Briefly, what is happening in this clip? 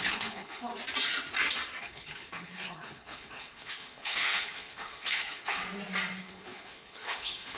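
A dog barking and whimpering, with irregular sharp noisy sounds throughout.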